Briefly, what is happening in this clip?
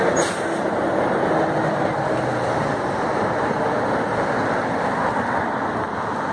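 Heavy lorries and escort vehicles passing close by on the road, a loud steady noise of engines and tyres.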